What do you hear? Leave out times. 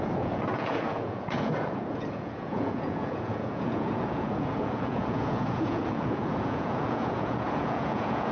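Balder wooden roller coaster train climbing its lift hill: a steady rattling clatter of the cars on the track, with a few sharper clicks now and then.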